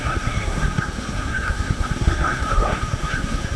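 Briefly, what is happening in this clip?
Distant shouting of players calling to each other across a football pitch.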